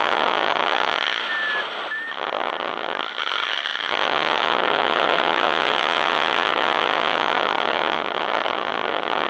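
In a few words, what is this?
wind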